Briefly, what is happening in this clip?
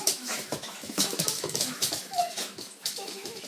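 Soft, dog-like whimpering.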